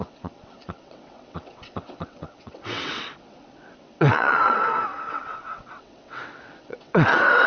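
A man's voice letting out two loud, strained, wheezing cries a few seconds apart, each starting suddenly and lasting over a second. Before them come a few small clicks and a short hiss.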